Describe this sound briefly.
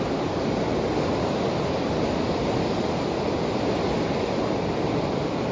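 Ocean surf breaking on the rocks below a sea cliff, heard as a steady, even wash.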